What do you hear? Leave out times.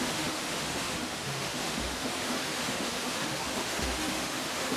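Steady loud rush of white water from a waterfall in a mountain stream.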